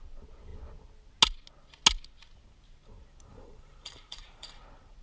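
Two sharp airsoft gun shots about two-thirds of a second apart, followed a couple of seconds later by a few fainter clicks, over low rustling of the player moving.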